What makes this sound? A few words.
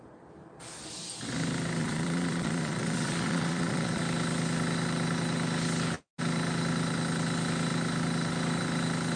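airbrush compressor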